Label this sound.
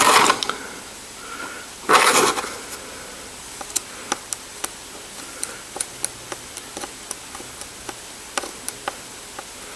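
soldering iron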